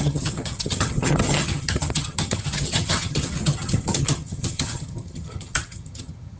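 Rapid clicking and thumping of paws and claws on a wooden floor as a German Shepherd and a kitten run about, over the rumble of a handheld camera being moved.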